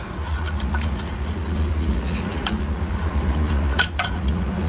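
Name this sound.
hose clamp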